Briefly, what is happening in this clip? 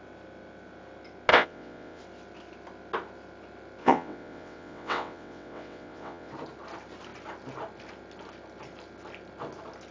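Scattered clinks and knocks of a plate and a spoon against a stainless steel mixing bowl as vegetables are tipped in and potato salad is stirred.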